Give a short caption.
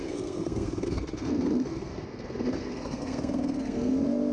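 Dirt bike engine revving as it pulls away and accelerates, its pitch climbing and dropping back several times as it goes up through the gears.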